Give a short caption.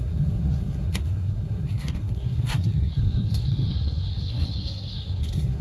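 Steady low rumble of wind on the microphone.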